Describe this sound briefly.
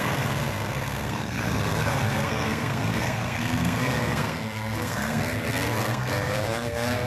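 Engines of compact demolition-derby cars running and revving in the dirt arena, over crowd noise from the grandstand.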